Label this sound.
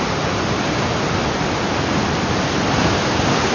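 wind and surf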